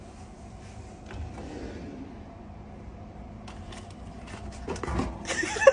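Kitchen drawer pulled open, with a run of light clicks and rattles from the drawer and the cat-food tins inside over a low steady room hum. A few short voiced sounds come near the end.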